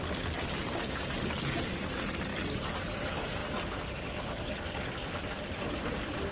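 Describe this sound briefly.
Hot oil in a wok sizzling and crackling steadily as potato-starch-coated chicken pieces deep-fry, over a faint steady hum. A few sharp metal clicks stand out.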